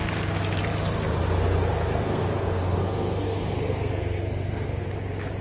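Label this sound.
pickup truck engine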